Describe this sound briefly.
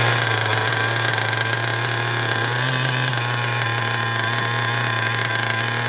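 Two-stroke gas RC boat engine (O'Neill Brothers Racing) pull-started and catching at once.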